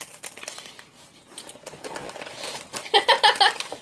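Foil snack wrapper crinkling as it is handled, with a voice breaking out in a few short rapid bursts near the end.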